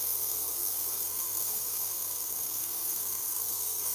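Large ultrasonic cleaning bath running: a steady hiss with a low electrical hum underneath.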